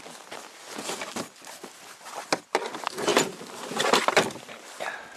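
Footsteps crunching in snow, a string of uneven steps.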